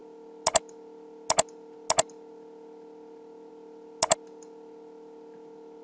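Computer mouse button clicked four times, each click a quick press-and-release pair, the last after a pause of about two seconds. Under them a steady low hum that slides down in pitch and stops near the end.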